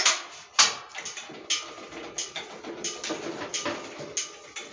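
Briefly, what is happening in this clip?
Metal parts of a homemade band saw mill's safety guard being handled and fitted by hand: irregular clinks, taps and scrapes.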